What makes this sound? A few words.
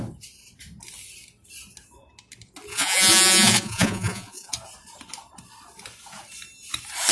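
cordless drill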